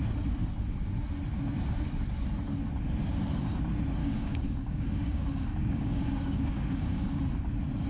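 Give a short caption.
Container freight train passing close by at speed, a loud, steady rumble of wheels on rail as the wagons go past.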